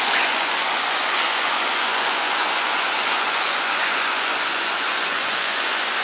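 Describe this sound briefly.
A steady rushing noise.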